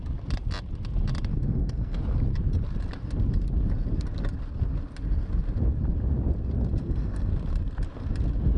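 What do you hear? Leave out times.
Mountain bike rolling fast down a dry dirt trail: a steady low rumble of wind and tyres on dirt, with frequent irregular clacks and rattles from the bike jolting over bumps.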